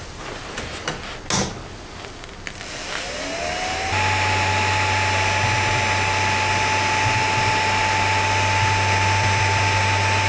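Creality Ender 3 V2 3D printer switched on: a sharp click of the power switch about one and a half seconds in, then its cooling fans spin up with a rising whine and settle into a steady whir and hum as the printer boots.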